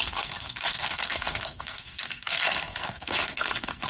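Foil wrapper of a Panini Contenders hockey card pack being torn open and crinkled by hand: a dense run of crackles and rips, the sharpest one near the end.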